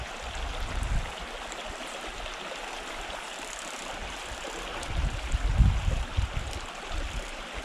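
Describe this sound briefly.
Small mountain creek running over rocks: a steady, even rush of moving water.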